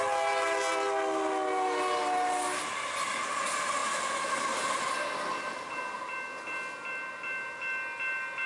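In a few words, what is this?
train horn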